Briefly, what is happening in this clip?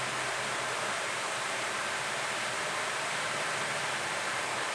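Hot air rework station's handpiece blowing steadily, an even airy hiss that does not change, while it heats a phone motherboard's metal shield to melt the solder and lift it off.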